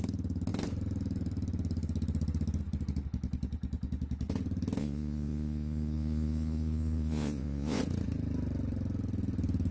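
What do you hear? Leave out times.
Yamaha Kodiak ATV single-cylinder four-stroke engine idling through a homemade exhaust: the stock muffler has had its baffles removed and is packed with insulation around a drilled perforated pipe.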